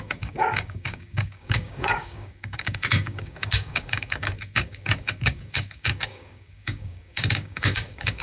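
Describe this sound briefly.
Insulated screwdriver working the screw terminals of a heating receiver's wiring block: a long, irregular run of small clicks, ticks and scrapes of metal on plastic as the terminal screws are turned and the wires handled, with a few short pauses.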